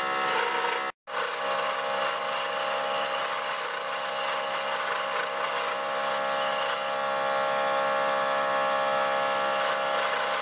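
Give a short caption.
Wood lathe running with a steady motor hum while a hand-held chisel scrapes the spinning wooden workpiece in a continuous cut.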